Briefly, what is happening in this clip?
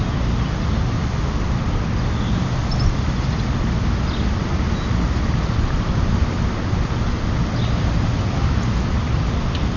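Steady wind buffeting the microphone outdoors.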